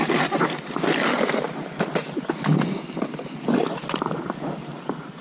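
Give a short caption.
Rummaging through plastic tackle boxes of fishing lures: irregular clicks, knocks and rattles of hard-bodied lures, hooks and plastic boxes being handled.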